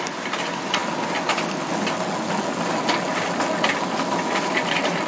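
Wire shopping cart rolling over a tiled floor, its wheels rumbling and the basket rattling with many small clicks.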